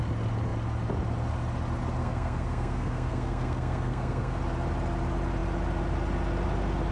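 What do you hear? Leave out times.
Chevy 350 V8 in a lifted 1980 Jeep CJ5 running at highway speed through its dual exhaust, heard from inside the cab along with steady road noise.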